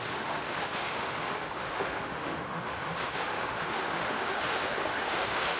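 Steady rush of water and wind heard from aboard a moving boat, with a faint low engine hum underneath.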